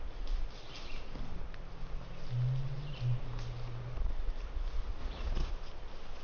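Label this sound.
footsteps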